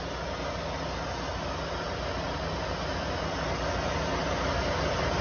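Carrier Transicold Vector 8500MT trailer reefer unit running: a steady low engine drone with a fan hiss, just before it is switched off.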